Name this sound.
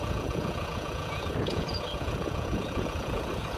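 backhoe loader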